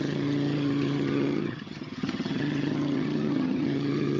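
Pit bike's 150cc single-cylinder four-stroke engine running under throttle as the bike crawls through brush and slash. The throttle is eased off and the engine quiets briefly about two seconds in, then comes back on.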